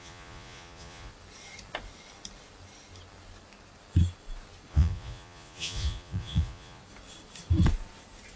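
A cat nuzzling and rubbing its head against the camera and a hand: dull bumps and fur brushing on the microphone, coming in a run from about three and a half seconds in, with a few faint clicks before.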